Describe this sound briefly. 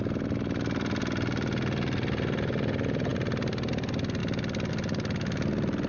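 Single-cylinder diesel engine of a two-wheel walking tractor running loudly and steadily under load as it hauls a loaded trailer through a muddy rice paddy.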